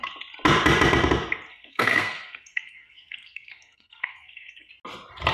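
A utensil stirring and scraping in a stainless steel pot of chicken, with a burst of clattering strokes about a second in and a ringing metal clink about two seconds in, then lighter knocks and another short clatter near the end.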